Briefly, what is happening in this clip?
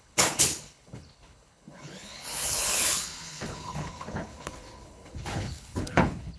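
Scattered knocks and clatter of a tool and hands working at a scooter's handlebar, mirror and windscreen fittings.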